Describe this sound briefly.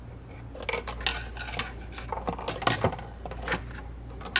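Hand-wiring work with a screwdriver and wires.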